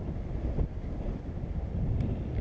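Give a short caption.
Wind rumbling over the microphone of a camera riding on a moving bicycle, steady throughout.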